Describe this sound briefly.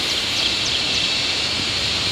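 Countryside ambience: repeated rapid chirping trills over a steady high drone, with a few sharp clicks.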